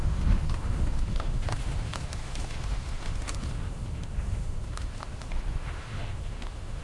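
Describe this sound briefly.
Wind buffeting the microphone.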